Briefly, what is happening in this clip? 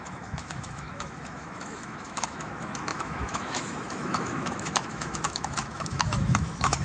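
Two horses walking on tarmac, their hooves clip-clopping in a quick, uneven run of sharp knocks.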